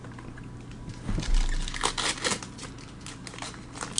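Shiny foil wrapper of a Donruss Optic basketball card pack crinkling as gloved hands handle it, in several short crackly rustles, with a soft low bump about one and a half seconds in.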